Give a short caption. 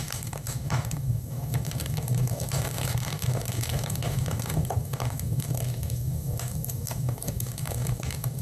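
Hinoki cypress wood burning: a dense, irregular stream of sharp crackles and pops over a steady low rumble.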